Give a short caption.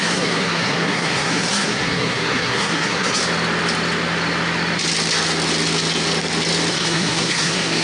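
Hardee Brush Tiger hydraulic rotary cutter chopping through brush and tree limbs, wood splintering and crackling, over the steady drone of the TYM T474 tractor's engine running the PTO-driven hydraulic pump.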